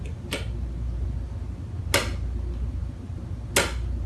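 Three sharp clicks about a second and a half apart, the last two loudest, from a cat working at a plastic Frolicat toy with its paw and head.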